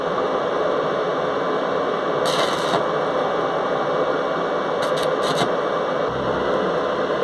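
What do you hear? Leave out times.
Small inverter stick welder striking short arcs to tack-weld steel handle supports onto a steel plate.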